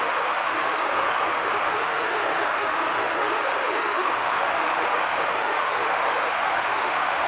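Heavy rain falling, a steady loud hiss.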